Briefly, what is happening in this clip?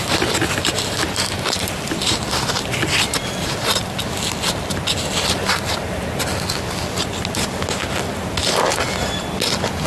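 Hand trowel digging and scraping through loose, dry garden soil: faint irregular scrapes with a few sharper clicks.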